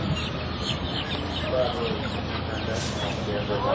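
Outdoor background noise with a few short, curved bird-like calls in the middle and a rising call near the end, over faint distant voices.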